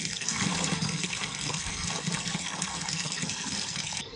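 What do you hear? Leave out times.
Water running and splashing steadily, with a few abrupt shifts.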